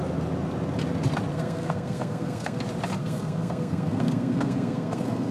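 Inside a moving car's cabin: steady engine and road hum, with scattered light clicks and rattles. The engine note strengthens a little about three and a half seconds in.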